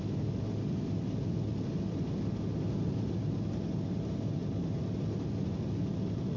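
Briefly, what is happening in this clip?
Cabin noise of an Embraer E170 in the climb: the steady rush of its wing-mounted GE CF34-8E turbofans and airflow over the fuselage, with a steady low hum underneath.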